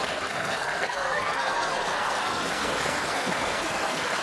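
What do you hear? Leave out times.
Studio audience laughing and applauding, steady and loud.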